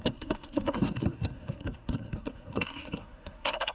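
A freshly caught fish flapping against the plastic deck of a kayak while it is unhooked: a quick, irregular run of slaps and knocks that stops shortly before the end.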